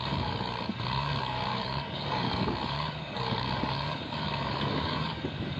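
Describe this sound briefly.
Kubota tractor's diesel engine working under load as its front blade pushes over brush and small trees. The engine pitch rises and falls as the load changes, with scattered cracks over it.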